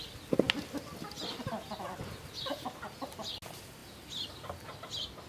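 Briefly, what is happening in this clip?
Chickens clucking and a small bird chirping again and again.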